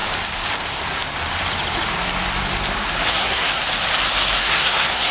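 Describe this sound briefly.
Fountain jets splashing steadily into the basin, a continuous rain-like hiss of falling water.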